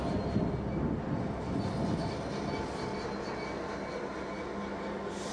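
Diesel freight locomotive's engine running as it passes along the track and draws away, its hum slowly fading. A brief hiss comes near the end.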